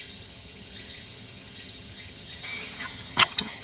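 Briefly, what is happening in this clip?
Steady high-pitched chorus of night insects, such as crickets, with scattered clicks and bursts of crackling.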